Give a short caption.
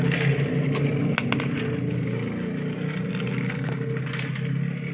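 A steady low hum under faint clicks and light handling sounds of plastic toys.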